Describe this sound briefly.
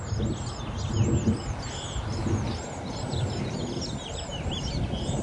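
Many small birds chirping in quick repeated arching calls over a low wind rumble on the microphone.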